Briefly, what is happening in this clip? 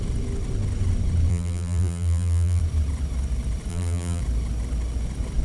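Sewer inspection camera and its push cable working through a cast iron drain.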